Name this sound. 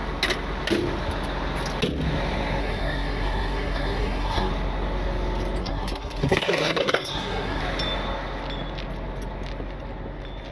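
chain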